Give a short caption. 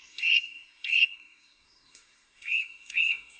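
Eurasian nuthatch calling.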